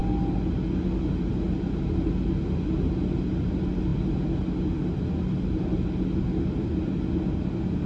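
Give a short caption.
Passenger train rolling along the track, heard from inside the carriage: a steady rumble with a constant low hum.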